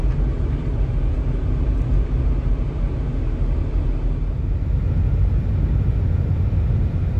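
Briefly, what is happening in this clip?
Car driving, its steady road and engine rumble heard from inside the cabin.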